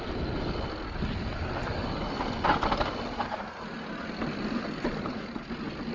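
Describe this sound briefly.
Mountain bike descending dirt singletrack.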